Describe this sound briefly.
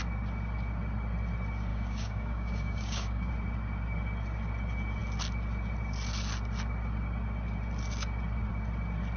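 Hands squeezing and tearing a soapy foam kitchen sponge with a green scouring layer: wet crackles, short tearing clicks and a few longer rustling scrapes. A steady low hum and a faint high whine run underneath and are the loudest part.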